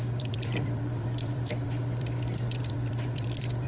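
Light metal clicks and taps of nested steel nut-driver sockets on a Klein 7-in-1 multi-nut driver being fitted together and keyed into place. The clicks come in quick scattered runs over a steady low hum.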